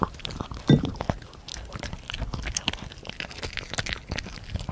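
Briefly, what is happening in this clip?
Poodle chewing and crunching air-fried tofu treats with carrot and spinach, close to the microphone: a run of wet clicks and smacks, with a few louder low thumps.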